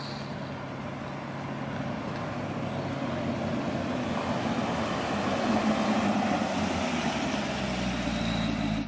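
Chevrolet Corvette C6 Grand Sport's 6.2-litre V8 driven slowly toward the listener and growing steadily louder as the car approaches. From about eight seconds in it comes alongside, and the engine settles into an even low hum.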